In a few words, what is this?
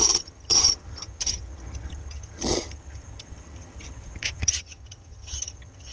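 trap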